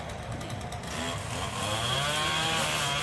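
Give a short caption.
String trimmer's small engine running while cutting grass.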